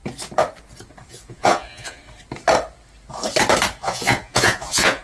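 Plastic sport-stacking cups clacking against each other and the mat as a child stacks and unstacks them in a timed run. The clacks are sharp and short, a few at first, then coming quickly in the second half.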